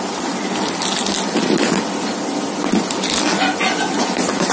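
Domestic cat wrestling with a furry toy mouse on a cloth couch cover: soft rustling and scuffing of fur and claws against the fabric, with a few sharp scratches about two and three seconds in and several more near the end.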